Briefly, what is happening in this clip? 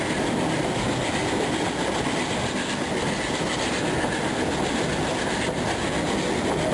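Narrow-gauge steam train running along the track: steady, unbroken wheel-on-rail running noise.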